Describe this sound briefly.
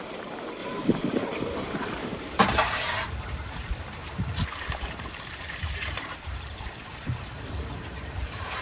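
Water trickling.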